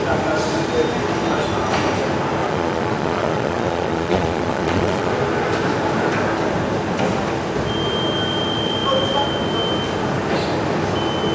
Grote Markt, Den Haag - trams in de tramtunnel